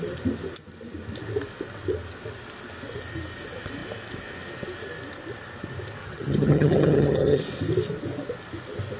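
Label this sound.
scuba bubbles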